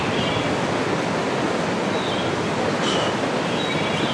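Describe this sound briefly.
Steady rush of flowing creek water, with birds chirping now and then, including a few short, fast trills.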